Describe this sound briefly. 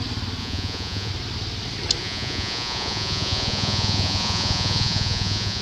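Steady low engine hum with a haze of background noise.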